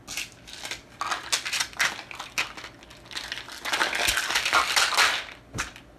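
Plastic pill and vitamin bottles handled and set down on a surface: a run of rattles, clicks and knocks, busiest about four to five seconds in, ending with a single sharp knock.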